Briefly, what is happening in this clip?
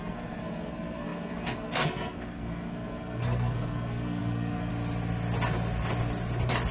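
Mini excavator's diesel engine running under hydraulic load as the bucket digs into soil.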